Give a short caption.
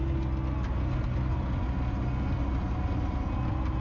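A John Deere 675B skid steer's diesel engine running steadily as its toothed bucket pushes a load of snow and peeled-up ice.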